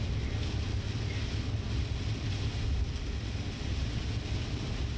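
Steady low rumble and hiss of a vehicle driving in rain, heard from inside the cab, with rain on the windshield.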